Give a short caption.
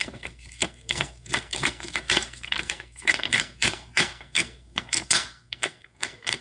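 Typing on a computer keyboard: a fast, irregular run of key clicks.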